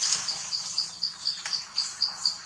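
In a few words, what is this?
insect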